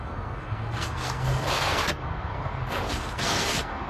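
Two long, breathy rushes of air from a man smoking a blunt, about a second in and again near the end: drawing on the blunt and blowing out the smoke. A low steady hum runs underneath.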